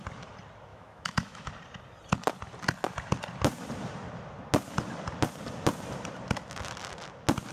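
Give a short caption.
Aerial fireworks display: shells bursting overhead in quick, irregular succession.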